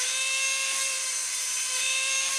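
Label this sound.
rotary tool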